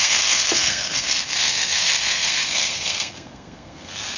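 Square resin diamond-painting drills rattling in a plastic sorting tray as it is shaken back and forth to settle them into the tray's grooves. The rattle is a dense hiss of tiny clicks that stops abruptly about three seconds in, then returns faintly near the end.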